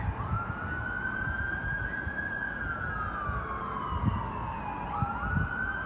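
Emergency-vehicle siren wailing. Its tone sweeps up quickly, holds, slides slowly down over a few seconds, then sweeps up again near the end.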